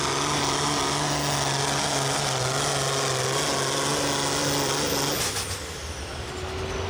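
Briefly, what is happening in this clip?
Pulling tractor's engine running hard at full throttle under load as it drags the weight-transfer sled, at a steady pitch.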